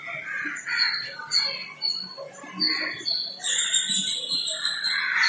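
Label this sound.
bird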